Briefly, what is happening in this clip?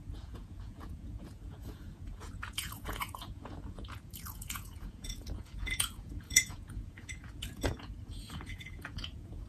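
A person chewing and biting into fried potatoes and roasted chicken, with irregular crisp crunches throughout.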